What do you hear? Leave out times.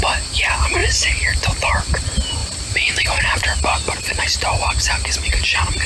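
A person whispering in short, breathy phrases, with a steady high-pitched insect trill underneath.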